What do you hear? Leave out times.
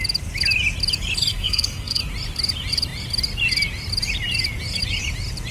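Birds chirping in many short, downward-sweeping calls over a fast, even, high pulsing like an insect's trill, with a steady low rumble underneath.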